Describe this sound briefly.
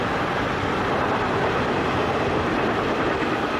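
Intermodal freight train of tank containers and swap bodies rolling past, a steady rolling noise of wagon wheels on the rails.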